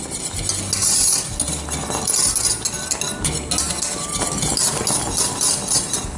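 Wire whisk beating béchamel sauce in a stainless steel saucepan, the wires scraping and clinking over and over against the pan as the sauce comes back to the boil and thickens.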